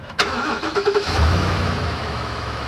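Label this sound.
truck engine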